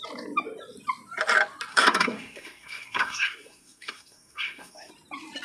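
Weathered wooden pigeon-coop door being unlatched and swung open, with scattered short knocks and bird calls; the loudest cluster comes about one and a half seconds in.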